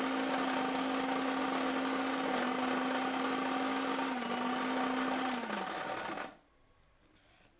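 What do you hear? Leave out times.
Unitec electric mixer grinder's motor running loud and steady, grinding peanuts in its steel jar into peanut butter.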